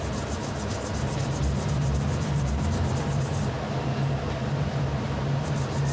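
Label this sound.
brake pad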